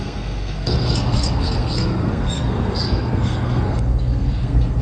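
Small birds chirping in short, repeated notes, starting about a second in, over a low steady hum.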